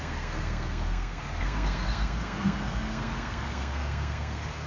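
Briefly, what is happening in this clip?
Road vehicles driving through standing floodwater: the low rumble of a school bus's engine as it passes, over the hiss of tyres through water.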